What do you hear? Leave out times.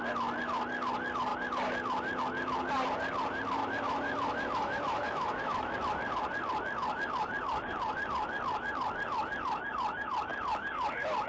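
Police car siren on a fast yelp, its pitch sweeping rapidly up and down without a break, with the pursuing cruiser's engine and road noise beneath.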